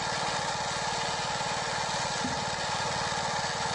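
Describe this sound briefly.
Steady, loud, engine-like motor drone while a toy concrete mixer truck pours mud down its chute.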